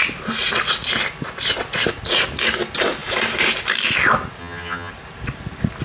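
Someone chewing a bite of a frozen chocolate fudge bar close to the microphone: a string of irregular short mouth noises that stops about four seconds in.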